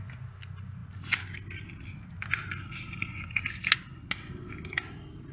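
Irregular sharp clicks and scrapes of hands and tools handling parts in a car's engine bay, over a low steady hum.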